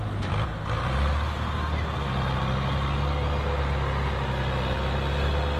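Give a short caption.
Tractor diesel engines running hard under load.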